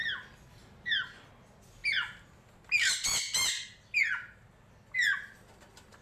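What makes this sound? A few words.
parrot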